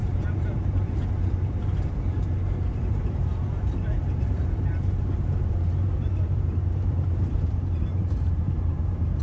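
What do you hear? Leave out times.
Car driving along a paved highway, heard from inside the cabin: a steady low drone of engine and road noise.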